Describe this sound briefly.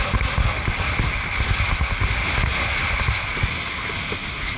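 Wind buffeting the camera's microphone in irregular low gusts, over a steady rush of water along the hull of a slalom windsurf board sailing fast.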